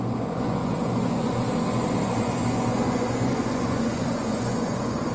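Diesel engine of a Liebherr 922 Litronic wheeled excavator running steadily as the machine drives past.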